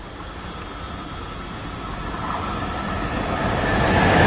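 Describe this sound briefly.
Long container freight train approaching and passing.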